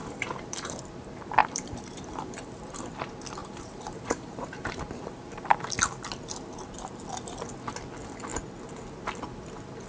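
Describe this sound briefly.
Close-miked chewing of soft, chewy rice cakes stuffed with mozzarella cheese.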